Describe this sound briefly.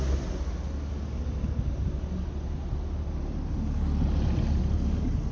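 Street traffic.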